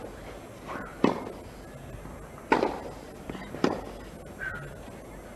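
Tennis rackets striking the ball back and forth in a baseline rally on a clay court. There are five sharp hits, one about every second and a half.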